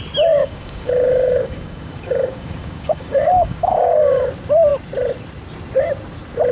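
A dove cooing over and over: a low rolling buzzy note followed by short arching hoots, in groups that repeat every second or two.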